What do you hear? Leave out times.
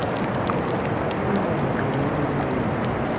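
Steady hiss of open water near a glacier face.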